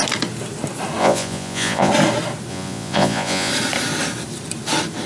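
Plastic Littlest Pet Shop toy figures handled on a wooden table: several light taps and knocks, with soft rubbing in between.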